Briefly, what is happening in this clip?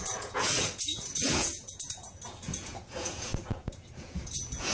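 A large dog making short, irregular noises as it moves about, in many brief bursts.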